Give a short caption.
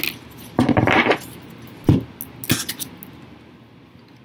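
A tarot deck shuffled by hand: a rapid patter of cards flicking and slapping together, broken by three longer riffling swishes.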